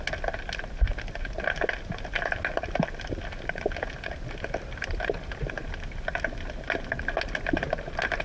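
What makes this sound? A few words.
underwater crackling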